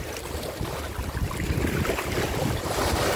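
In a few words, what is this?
water waves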